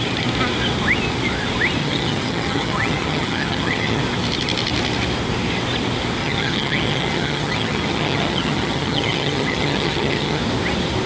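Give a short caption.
Outdoor bush ambience: many short bird chirps and calls scattered over a steady background hiss, with a couple of brief rustles.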